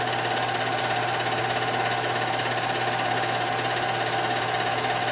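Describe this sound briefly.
Film projector running: a steady whir and clatter of its motor and mechanism.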